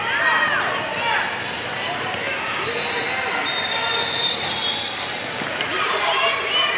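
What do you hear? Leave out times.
Basketball dribbling and bouncing on a hardwood court, with short sneaker squeaks and a hubbub of players' and spectators' voices echoing in a large hall.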